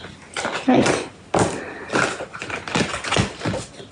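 A deck of oracle cards being shuffled and handled: faint, irregular clicks and rustles of the cards.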